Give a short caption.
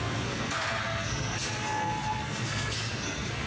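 Steady din of a factory packaging line, with pick-and-place robots and conveyors running over a low hum.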